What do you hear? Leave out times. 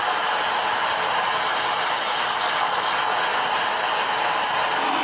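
Shortwave receiver static from a Kenwood TH-F6A handheld tuned near 2.05 MHz: an even hiss of band noise with no station audible.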